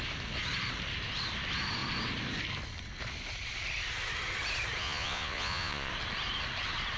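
Losi Promoto-MX 1/4-scale RC motorcycle's brushless electric motor whining, its pitch rising and falling repeatedly with the throttle, over a heavy low rumble of wind on the bike-mounted camera's microphone.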